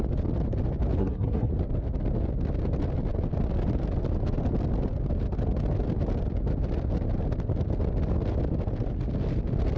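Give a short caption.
Loud, steady wind buffeting the microphone aboard a bass boat moving at speed.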